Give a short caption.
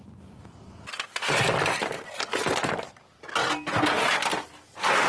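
River stones and cobble being shovelled out of a steel wheelbarrow and dumped around a fountain base, clattering and grinding against each other and the metal tray in several long, noisy bursts.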